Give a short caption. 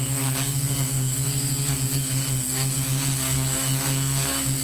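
A model hexacopter's six electric motors and propellers, heard up close from the aircraft itself, running with a steady hum and whine while it hovers and drifts.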